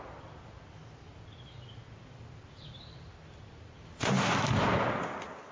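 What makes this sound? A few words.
rifle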